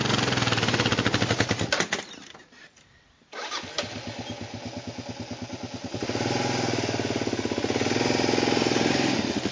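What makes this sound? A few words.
motorcycle engine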